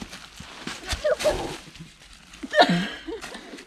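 Mountain bike tyres rolling and crackling over dry fallen leaves on a steep, slow climb, with the rider letting out two short vocal sounds of effort. The louder one, about three seconds in, falls and then rises in pitch as the climb stalls.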